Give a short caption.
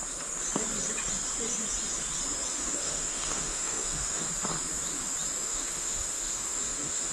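Jungle insect chorus: a steady high-pitched drone.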